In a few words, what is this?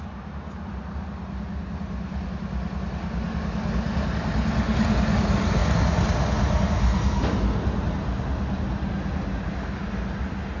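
freight train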